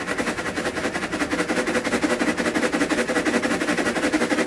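HQ Enzywash mini washing machine on its spin cycle: a steady motor hum under a rapid, even rattle that grows louder.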